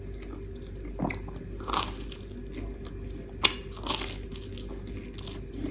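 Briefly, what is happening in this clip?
Close-miked eating of a brioche pastry: soft bites and chewing, faint.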